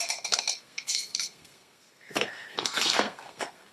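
A plastic bottle and its packaging being handled: a quick run of light clicks and clatter, then a longer rustle a bit over two seconds in.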